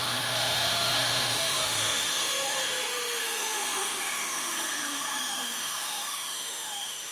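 A well-tuned table saw is running steadily. About one and a half seconds in, it is switched off, and the motor and blade coast down with a falling whine that slowly fades.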